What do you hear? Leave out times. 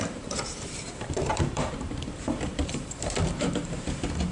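A folding Domeo Loft Folio iPad case stand being flipped and clicked into place by hand: scattered faint clicks and taps.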